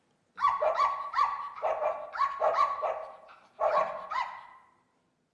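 Dog barks: a quick run of short, high yaps, a brief pause, then two more.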